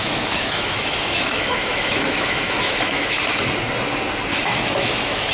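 Automatic two-head servo liquid filling machine and its bottle conveyor running, a steady mechanical rattle with scattered clacks of plastic detergent bottles being handled.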